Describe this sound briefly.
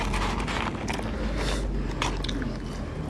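Close-up mouth sounds of biting and chewing McDonald's French fries.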